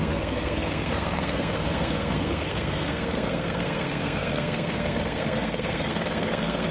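A stump grinder's 21-horsepower Lombardini diesel engine runs steadily while its carbide-tipped cutting wheel grinds into a tree stump.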